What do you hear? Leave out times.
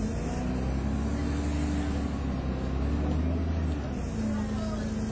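Dennis Trident 2 double-deck bus heard from inside the passenger saloon, its engine and driveline pulling the bus along a street.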